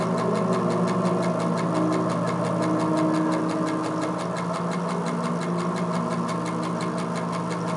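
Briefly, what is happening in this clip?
Droning experimental film soundtrack: a steady low hum with sustained tones that come and go, over a fast, even ticking.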